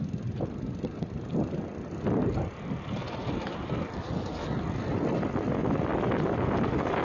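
Bicycle riding on cracked asphalt: wind rushing over the microphone and tyre noise from the moving bike, gusty and growing steadily louder.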